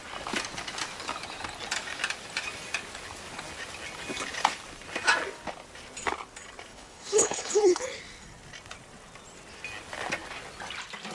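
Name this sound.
sink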